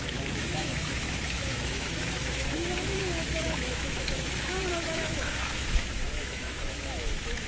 Ibagué, Tolima, Colombia - Fuiente
Fuente centro de Ibaguè- Fountain downtown ibaguè